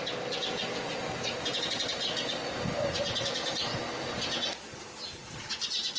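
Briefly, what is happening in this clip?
Small birds chirping in quick, short, high notes, over and over, through the whole stretch.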